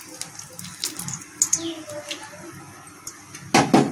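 Two sharp knocks in quick succession near the end, over a quiet background of scattered small clicks and a few short falling chirps.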